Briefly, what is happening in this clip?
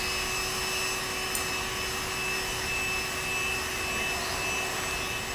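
Electric hand mixer whisking egg whites into meringue.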